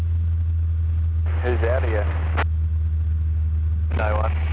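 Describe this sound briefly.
The Robin 2160's engine drones steadily and low in the cockpit.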